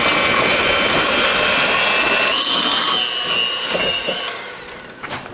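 Electric hand mixer running with a steady whine, its beaters mashing boiled sweet potatoes with butter in a metal saucepan. It stops about four and a half seconds in, followed by light clinks of a spoon in the pot.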